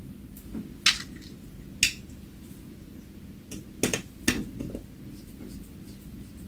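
Small sharp clicks from a small screwdriver working a coupling onto a model locomotive chassis: two single clicks, then a quick cluster of three or four about three and a half seconds in, with near silence between.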